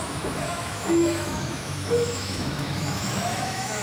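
Several 1/10-scale electric touring cars with 21.5-turn brushless motors racing, their motors whining high and sliding up and down in pitch with throttle. Two brief low tones sound about one and two seconds in.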